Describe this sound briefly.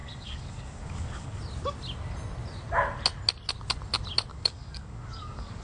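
German Shorthaired Pointer puppies, seven weeks old, whining and whimpering over and over with short yips.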